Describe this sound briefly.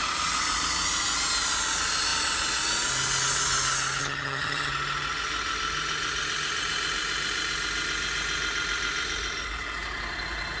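1/16-scale RC Volvo A60H articulated dump truck with a hydraulic conversion: its hydraulic pump whines and hisses in several stretches with short breaks as the tipper body lowers, over the steady diesel engine sound from its sound module.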